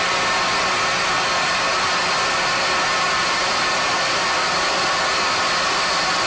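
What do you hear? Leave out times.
Countertop blender running steadily and loudly, puréeing cooked mung beans with coconut cream and sugar into a smooth batter.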